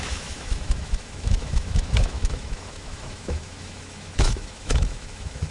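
Rustling and a few knocks and bumps from someone moving about close to a webcam microphone, over a steady hiss. The loudest is a sharp thump about four and a half seconds in, with a smaller knock about half a second later.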